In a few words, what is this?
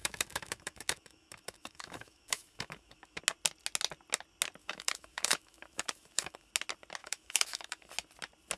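plastic bag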